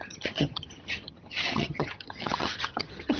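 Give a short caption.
Two people eating chicken wings with no hands, mouths straight on the plates: close, irregular biting and chewing sounds with many small clicks throughout.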